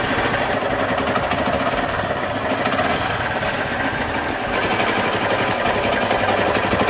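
TVS Sport motorcycle's single-cylinder four-stroke engine idling steadily, a little louder from about four and a half seconds in.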